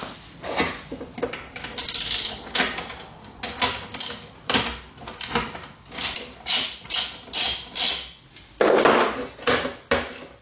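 Hand tool working a bolt off the battery's terminal: a string of sharp metal clicks and knocks, with a quick run of fine clicks about two seconds in and a louder clatter near the end.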